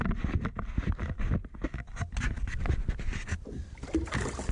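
Rapid, irregular knocks, scrapes and handling noise on a plastic sit-on-top fishing kayak as a pollock is brought aboard, with panting breath.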